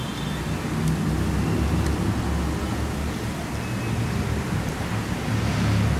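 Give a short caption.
Low rumble of passing road traffic, swelling and fading several times.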